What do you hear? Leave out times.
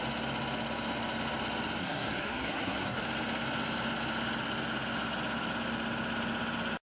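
Diesel engine of a Sakai single-drum vibratory road roller running steadily while it compacts a stabilized soil road base.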